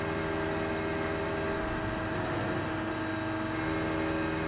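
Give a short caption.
Spinner TC77-SMCY CNC lathe running under flood coolant.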